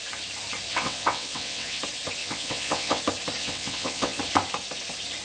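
Hot oil sizzling steadily around a frying breaded beef cutlet (milanesa), with frequent small, irregular pops and crackles.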